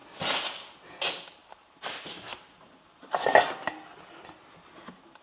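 Metal clattering and scraping: hand tools and a metal can being handled in four short separate bouts, with small clicks in between.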